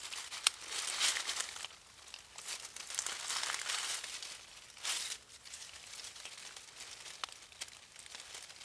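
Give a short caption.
Dry leaf litter crackling and rustling in uneven bursts, with a few sharp snaps, as a hand reaches into a ground nest and gathers eggs.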